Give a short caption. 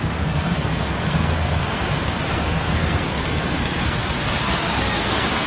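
Cars driving through deep floodwater, a steady rush of churned water.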